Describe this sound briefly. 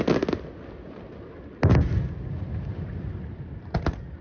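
Aerial fireworks shells bursting in rapid volleys, each a cluster of sharp bangs and crackling.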